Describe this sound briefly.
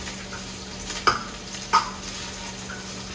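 Chopped red onions frying gently in olive oil in a rectangular Copper Chef pot, a faint sizzle under a low steady hum.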